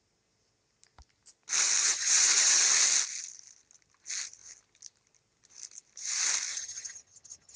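Two bursts of close rustling, a longer one of about a second and a half and a shorter one of about a second, with soft scattered clicks in between.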